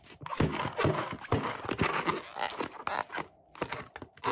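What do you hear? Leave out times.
Crunchy crackling and squishing as slime ingredients are handled in a plastic bowl.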